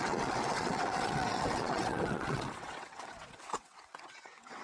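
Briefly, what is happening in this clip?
Electric dirt bike being ridden fast on a dirt trail.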